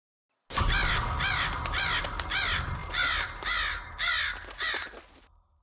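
Crows cawing in a steady series of about eight caws, roughly two a second, over a low rumble. The sound starts abruptly and fades out just before the end.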